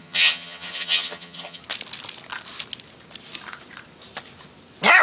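Puppies moving about on newspaper in a wire pen, making irregular crinkling and crunching noises, then one short, loud puppy bark falling in pitch near the end.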